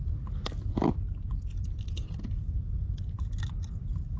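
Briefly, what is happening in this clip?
Scattered small clicks and knocks of gear being handled aboard a fishing kayak, over a steady low rumble.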